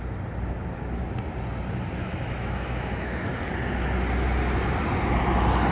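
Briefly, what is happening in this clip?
Car driving slowly along a town street.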